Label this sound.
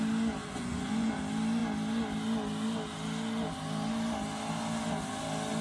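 car engine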